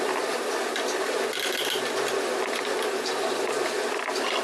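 Light clicks and scratching of fingers handling the metal parts in the bobbin area of a Singer 401 sewing machine, with a louder scratchy rustle about one and a half seconds in. A steady low hum runs underneath.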